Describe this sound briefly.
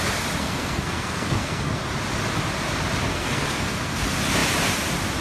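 Rough sea: large waves crashing against a sea wall and throwing spray across a promenade, with wind buffeting the microphone.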